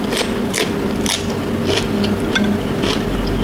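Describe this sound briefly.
Close-up eating sounds: crisp crunching bites and chewing of raw cucumber sticks, as short clicks scattered irregularly through, over a steady low hum.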